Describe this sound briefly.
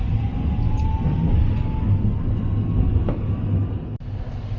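Toden Arakawa Line tram running.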